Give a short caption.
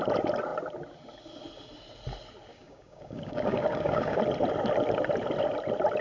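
Scuba diver breathing through a regulator, heard underwater.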